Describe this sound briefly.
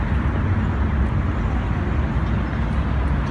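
City road traffic.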